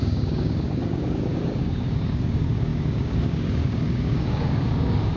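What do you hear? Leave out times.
A procession of motorcycles, cruisers and three-wheeled Can-Am Spyders, riding slowly past one after another. Their engines run in a steady, loud, low drone.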